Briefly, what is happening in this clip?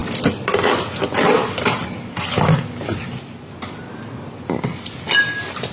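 Metal tools and brake parts clinking and knocking.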